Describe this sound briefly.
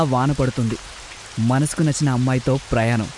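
A voice narrating in Telugu in short phrases with brief pauses, over a steady, even hiss that sounds like rain.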